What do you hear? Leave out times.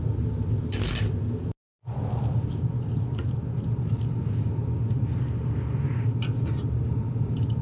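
Stainless steel utensils clinking now and then: a ladle against the steel pot and plate.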